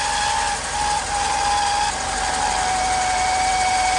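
1992 Mercedes-Benz 300E engine running with a steady high-pitched whine over it that drops slightly in pitch in the first two seconds. The whine comes from a failing water pump and shows up only on a cold start.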